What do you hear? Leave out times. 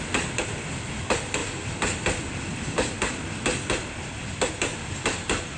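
Freight train's wheels clicking over the rail joints in repeated groups of sharp knocks, over the steady rumble of a D10H diesel locomotive running, heard from inside the locomotive's cab.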